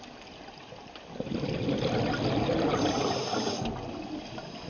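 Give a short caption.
Scuba regulator breathing underwater.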